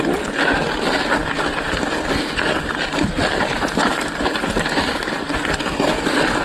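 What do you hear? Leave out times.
Mountain bike rolling over loose gravel: tyres crunching and the bike rattling over stones.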